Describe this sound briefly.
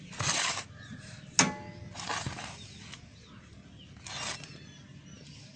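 Birds chirping faintly in the background.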